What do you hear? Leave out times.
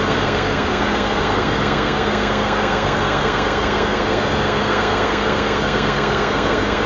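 International 4900 diesel truck engine running steadily, powering the hydraulics as the Altec bucket-truck boom is lowered.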